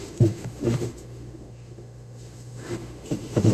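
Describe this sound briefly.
Scattered knocks and rustles of objects being handled.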